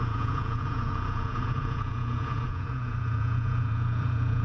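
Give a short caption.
A motor vehicle engine running steadily under way, a constant low drone that holds an even pitch throughout.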